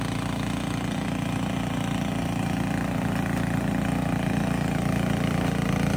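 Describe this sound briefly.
Ariens two-stage snowblower's single-cylinder engine running steadily at working speed.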